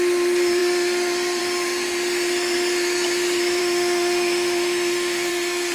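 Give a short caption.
Tower cordless handheld vacuum cleaner switched on, its motor spinning up to a steady whine and running while it cleans the edge of a carpeted stair.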